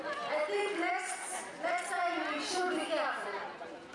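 A woman speaking into a handheld microphone, with crowd chatter behind her.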